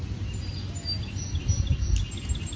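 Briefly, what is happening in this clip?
Songbirds chirping and trilling over a steady low background rumble.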